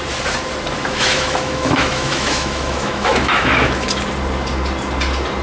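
Small clicks and knocks of tools and parts being handled at a soldering bench, the loudest about one and a half seconds in and again about three seconds in, over a steady low electrical hum.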